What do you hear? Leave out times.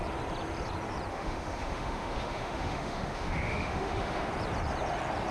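Distant Boeing 787 airliner's jet engines rumbling as it rolls out on the runway after landing.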